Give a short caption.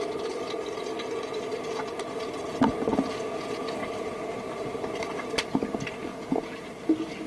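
Water in a swimming pool heard underwater.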